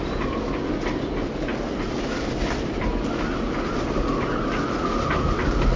workum, het zool: marina, berth h - the city, the country & me: marina, aboard a sailing yacht
stormy night (force 7-8), short after midnight, the wind is flapping the tarp
the city, the country & me: july 21, 2008
Workum, The Netherlands, August 2008